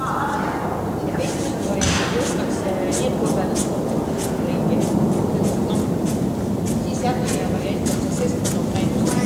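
Indistinct voices over steady reverberant hall noise, with a run of light, sharp clicks at about two a second through the second half.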